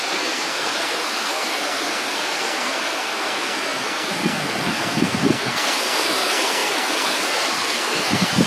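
Steady rush of wind, with a few low gusts buffeting the microphone, the strongest near the end.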